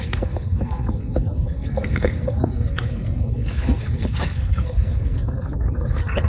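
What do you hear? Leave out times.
Outdoor field ambience: a steady low rumble of wind or handling on the microphone under a faint, steady high-pitched insect drone.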